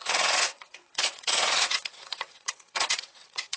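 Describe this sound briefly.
Hammer driving nails through pine boards into a wooden frame.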